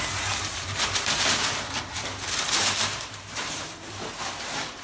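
Thin paper kites and cardboard packaging rustling and crinkling irregularly as they are handled, over a low steady hum.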